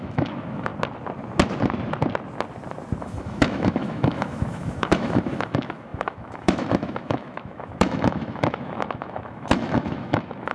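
Aerial firework shells bursting: many sharp bangs and pops in quick, irregular succession.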